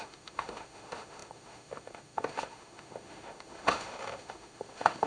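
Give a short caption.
Hard plastic case of a Fleshlight Launch clicking and scraping as its shell halves are squeezed and flexed apart by hand along the back seam, working the attachment points loose. Irregular sharp clicks, with small scrapes between them.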